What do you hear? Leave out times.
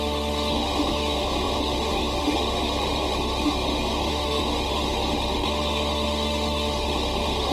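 Steady, muffled electrical-style hum with many overtones and faint crackles here and there.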